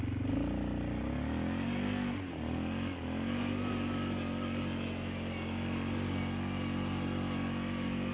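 ATV engine revving up hard as the four-wheeler pulls away across a wet, muddy field. The revs dip briefly twice about two and a half seconds in, then hold steady and high.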